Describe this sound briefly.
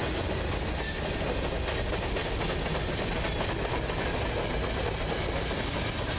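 Freight cars rolling past close by, their steel wheels running on the rails with a steady low rumble.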